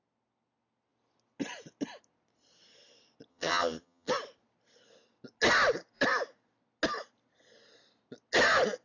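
A person coughing hard about nine times, mostly in pairs, with quieter breaths drawn in between.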